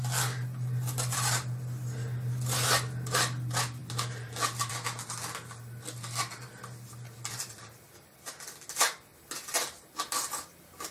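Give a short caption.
Metal spoon scraping seeds and stringy pulp out of a halved raw spaghetti squash: a run of irregular rasping strokes.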